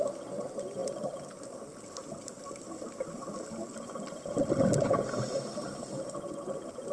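A scuba diver's exhaled breath bubbling out of the regulator, heard underwater: one burst of bubbles about four seconds in, lasting a second and a half, with the tail of an earlier burst at the very start, over a steady hiss.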